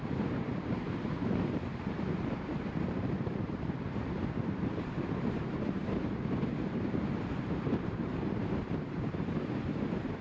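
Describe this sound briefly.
Steady road noise of a car driving along: tyre rumble and wind noise, even throughout with no separate events.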